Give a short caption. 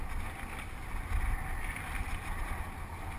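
Mountain bike riding fast down a dirt forest trail, heard through a GoPro Hero 2 on the rider: a steady rush of wind on the microphone and tyre rumble, broken by many quick rattles and knocks over bumps.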